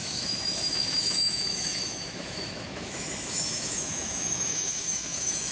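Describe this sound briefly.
Covered hopper cars of a freight train rolling past on a curve: a steady rumble of steel wheels on rail, with high-pitched wheel squeal that comes and goes as the flanges grind through the curve.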